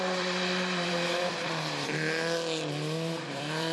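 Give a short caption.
Audi 80 B3 quattro with a Fox sport exhaust revving hard while drifting in circles on loose dirt.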